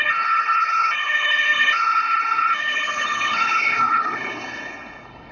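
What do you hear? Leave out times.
German emergency-vehicle two-tone siren (Martinshorn) alternating between a high and a low note, growing louder as the vehicles approach.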